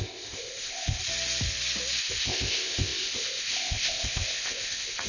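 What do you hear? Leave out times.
Sliced pork frying in hot oil in a nonstick pan, sizzling steadily, while a wooden spatula stirs it with frequent light knocks and scrapes against the pan.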